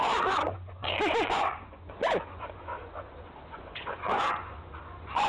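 Two dogs, a red dog and an American Staffordshire terrier, barking and yipping in loud short bursts while they playfight, with brief pauses between the bursts.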